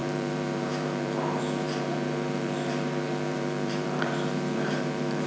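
Steady low electrical hum, like mains hum, with one short click just after the start.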